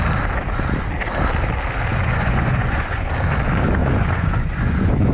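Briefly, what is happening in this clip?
Wind buffeting a helmet-mounted camera's microphone on a fast mountain-bike descent, over the continuous crunch and rattle of knobby tyres rolling over a gravel track and onto dirt.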